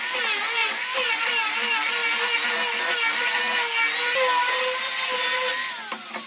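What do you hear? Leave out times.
Angle grinder with a sanding disc running.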